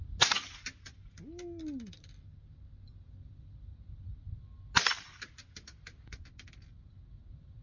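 Two gunshots from a scoped .22 LR rifle, about four and a half seconds apart. Each is a sharp crack followed by a rattle of echoes lasting a second or two.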